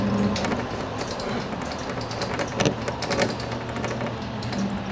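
Cabin sound of a Nissan Diesel Space Runner city bus driving in slow traffic: a steady engine hum that eases off about half a second in and comes back near the end, with many small clicks and rattles and one louder knock about three seconds in.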